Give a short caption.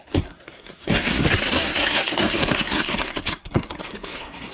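Thin white foam packing sheet crinkling and rustling as it is pulled and peeled away by hand.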